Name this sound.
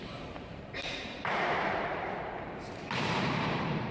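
honour guard drill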